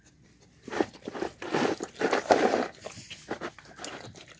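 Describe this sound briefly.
A dog eating out of a bowl, crunching and chewing its food.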